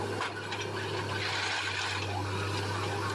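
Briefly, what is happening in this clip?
Borewell drilling rig's engine running under load.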